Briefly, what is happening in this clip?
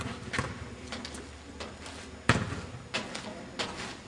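Basketball dribbled on an asphalt court.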